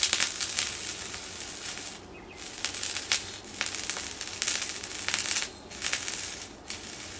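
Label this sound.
sizzling sausage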